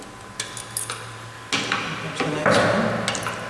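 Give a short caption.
Hex key and wrench clicking and clinking against the steel slide of a magnetic core drill while its gib screws are adjusted: a string of sharp metallic ticks.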